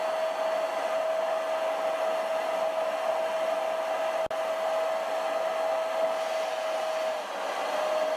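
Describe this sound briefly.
Electric air pump running steadily with a whining hum as it inflates a large vinyl beach ball.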